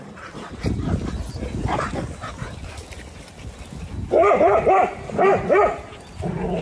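Dogs playing and chasing; about four seconds in, a dog barks in two quick bursts of short, sharp barks, about seven in two seconds.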